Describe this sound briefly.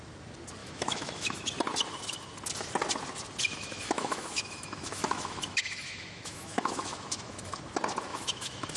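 Tennis rallies on a hard court.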